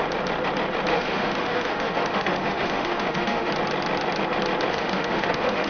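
Telex teleprinter printing an incoming message: a rapid, even clatter of the type striking the paper over a steady motor hum.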